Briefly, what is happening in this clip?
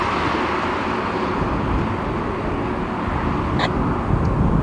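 Jet engines of a Boeing 747-400 freighter running steadily at low power with the aircraft standing still: an even rush of noise over an uneven low rumble.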